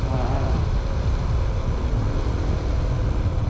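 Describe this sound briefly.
Road noise during a bicycle ride: a heavy low rumble of wind on the microphone with motor-vehicle engine sound.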